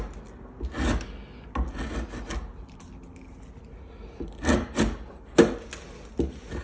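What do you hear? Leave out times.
Drawknife shaving a wooden tenon held in a vise: many short scraping cuts in quick runs with brief pauses, some strokes much louder than others, as the tenon is roughed to a taper.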